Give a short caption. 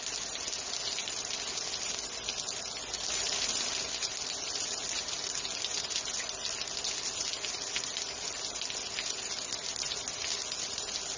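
Light rain falling steadily: an even hiss of rain dotted with many fine droplet ticks.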